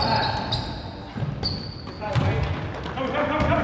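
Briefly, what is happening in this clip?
Live basketball game in a gym: a basketball bouncing on a hardwood floor, sneakers squeaking and players shouting to each other, all echoing in the large hall.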